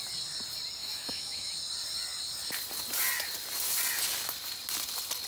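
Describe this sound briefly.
Leaves rustling and brushing against the camera as it is pushed in among peach tree branches, with a few sharp clicks.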